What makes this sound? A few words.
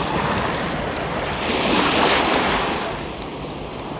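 waves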